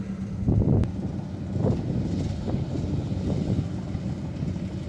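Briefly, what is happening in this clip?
Kubota DC-105X rice combine harvester running as it cuts and threshes: a steady engine hum under machinery noise.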